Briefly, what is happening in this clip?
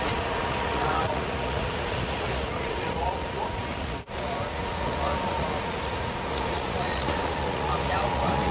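Steady outdoor background noise: a low rumble with a faint steady whine, and faint indistinct voices.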